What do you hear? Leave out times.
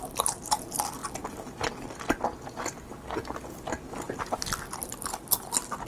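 Close-miked chewing of soft, chewy rice cakes stuffed with mozzarella cheese.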